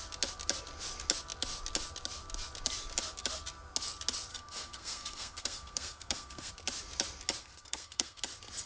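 Hand-held trigger spray bottle squirting all-purpose cleaner over an engine bay: a quick run of short sprays and trigger clicks, thick over the first three seconds and sparser after that.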